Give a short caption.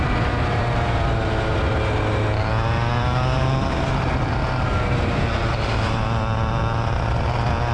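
Onboard sound of a 100cc two-stroke kart engine running hard, its buzzing note steady at high revs.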